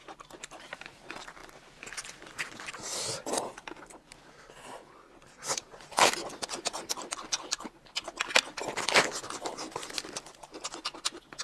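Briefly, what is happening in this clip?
Close-up eating sounds: irregular crunching and chewing of lettuce wraps and other food, with light clicks of chopsticks against bowls and plates.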